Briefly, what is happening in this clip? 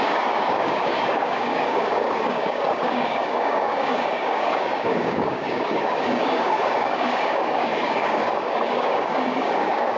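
Passenger coaches of an express train rolling past close by at speed on a curve: a steady, loud rumble of wheels on rail with clickety-clack over the rail joints.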